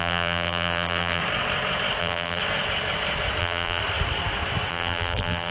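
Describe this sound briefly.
Tow truck engine idling steadily, a constant hum under an even hiss.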